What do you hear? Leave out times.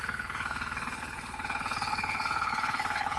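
Small engine of a walk-behind power weeder running steadily as its tines work the soil between maize rows, with a steady whine over the rapid firing pulses.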